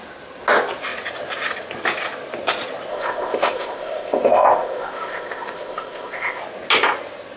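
A kitchen knife peeling strips of skin off eggplants over a wooden cutting board: short clicks and scrapes of the blade, with louder knocks on the board about half a second in, around the middle and near the end.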